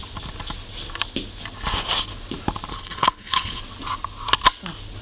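Young working cocker spaniel puppies stirring in a whelping box: a scratchy patter of small claws and shuffling, with a few sharp clicks, the loudest about three seconds in and a quick pair near the end.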